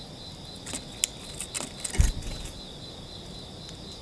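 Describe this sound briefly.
Steady insect drone, a high buzz pulsing evenly.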